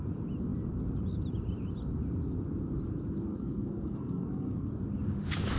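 Lakeside outdoor ambience: a steady low rumble of wind with faint bird chirps, then a bird's even high trill of about ten notes a second. A louder rush of noise comes in near the end.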